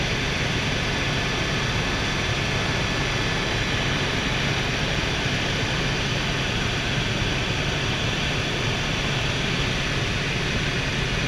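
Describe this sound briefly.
Helicopter cabin noise in steady forward flight: engine and main rotor running with a constant low hum and a thin high whine.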